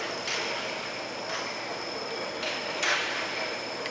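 Indoor arena ambience: a steady hiss with a thin high whine, broken by four short noisy scuffs, the last and loudest about three seconds in, as horse and cattle move over the dirt.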